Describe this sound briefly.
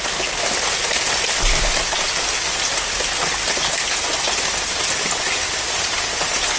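Steady rain falling, with many individual drops ticking.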